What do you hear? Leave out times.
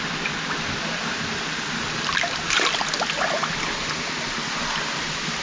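Shallow stream running steadily over rocks, with splashes from hands scooping water and throwing it onto a face.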